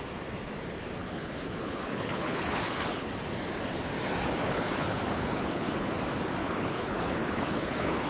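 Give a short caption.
Ocean surf washing onto a beach, a steady rush that swells several times as waves break, with wind buffeting the microphone.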